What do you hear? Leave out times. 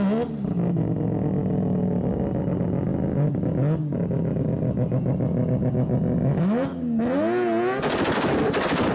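Mazda RX-7 FD with a 20B three-rotor rotary engine making a drag-strip pass. The engine is revved up and down several times in quick succession.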